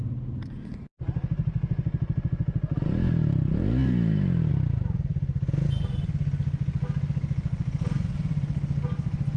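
Triumph Speed 400's single-cylinder engine idling with a fast, even beat, revved once about two and a half seconds in, rising and falling back over about a second and a half, then idling again.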